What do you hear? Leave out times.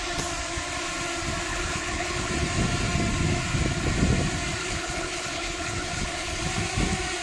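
A swarm of light-show drones hovering overhead: a steady hum of many propeller tones at once.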